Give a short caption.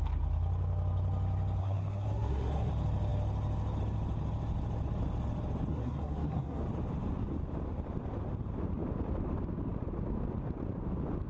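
1973 Corvette Stingray's 350 cubic inch V8 running as the car drives, heard from a camera on the car's body with wind and road noise.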